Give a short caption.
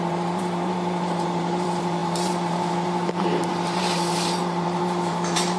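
A steady appliance hum, with a few light clicks and knocks on top as the pizza is slid from its wire baking rack onto a plastic cutting board.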